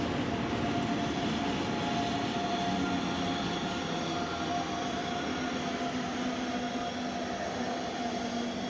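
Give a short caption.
Freight train of tank wagons rolling past on the rails with a steady clatter.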